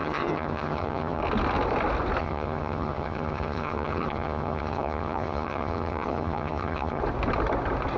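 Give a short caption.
Inside the cab of a 4x4 crawling over a rocky, wet trail: tyres crunching over rock and gravel, with scattered knocks and rattles and a faint low engine hum underneath.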